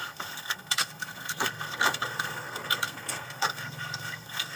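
Knife scoring a raw chicken leg quarter on a steel plate: irregular sharp clicks as the blade knocks against the metal, the clearest about one, two and three and a half seconds in. A faint low hum runs underneath.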